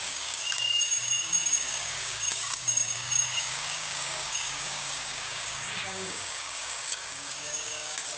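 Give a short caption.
Mushrooms frying in a hot pan: a steady sizzling hiss, with occasional light scrapes and clicks as they are stirred.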